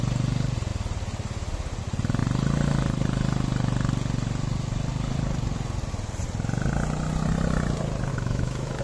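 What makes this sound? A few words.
motorcycle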